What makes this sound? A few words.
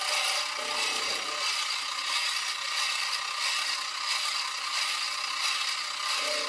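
milling machine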